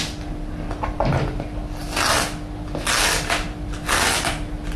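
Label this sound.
masking tape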